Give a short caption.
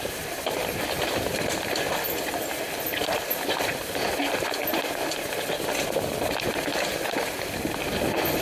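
Mountain bike ridden fast over dirt singletrack, heard from a camera mounted on the bike or rider: tyre noise on dirt with scattered knocks and rattles from the bike over roots and bumps.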